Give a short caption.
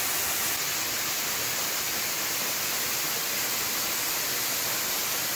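Waterfall pouring into a rock pool: a steady, loud rush of falling water.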